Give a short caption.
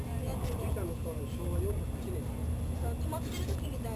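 Cabin noise inside a moving N700 series Shinkansen: a steady low rumble with a steady hum above it, and indistinct voices talking in the background.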